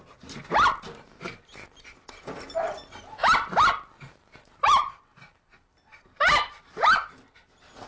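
A terrier barking about seven times in short, sharp yaps at uneven intervals, some in quick pairs: a terrier marking a rat hidden in a hole under a concrete slab.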